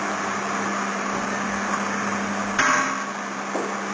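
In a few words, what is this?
toilet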